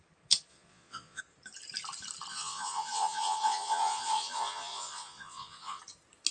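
A few sharp clicks of a bottle and glass being handled, then white wine pouring from a bottle into a glass for about four seconds, and one more click near the end.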